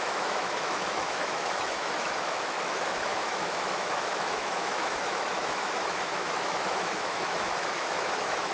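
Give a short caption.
Water of a shallow, rocky stream running over stones: a steady, unbroken rush.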